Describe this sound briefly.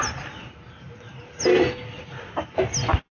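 Chickens clucking now and then, with a few brief high bird chirps.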